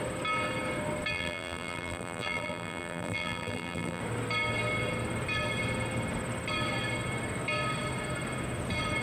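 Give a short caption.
A locomotive bell rings steadily.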